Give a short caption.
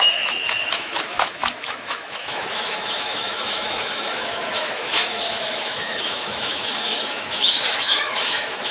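A hand working thin batter in a steel bowl.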